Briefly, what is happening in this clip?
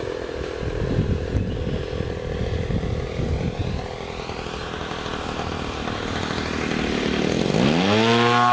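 Gary Ward MX2 radio-controlled aerobatic airplane flying manoeuvres, its motor and propeller rising and falling in pitch several times as it climbs, dives and passes.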